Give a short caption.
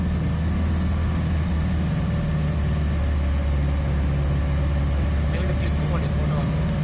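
Car engine running at low speed, heard from inside the cabin as a steady low hum, with heavy rain hitting the windscreen and roof.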